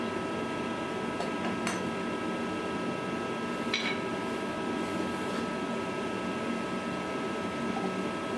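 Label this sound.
gas forge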